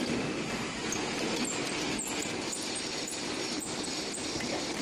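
Chamber filter press's automatic plate shifter running along its side rail as it pulls the filter plates apart for cake discharge: a steady mechanical running noise, with light clicks about twice a second from about one and a half seconds in.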